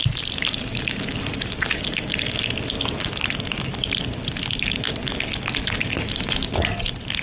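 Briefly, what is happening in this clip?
Potatoes frying in a pan over a campfire, a dense crackling sizzle of fat spitting.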